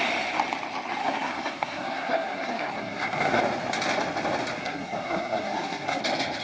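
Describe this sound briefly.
Old Ford F-250 pickup's engine running as it pulls an empty flatbed trailer across a dirt yard.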